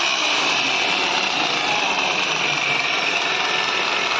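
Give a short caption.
Corded electric drill drilling into the edge of a PVC wall panel. It runs steadily in three long stretches.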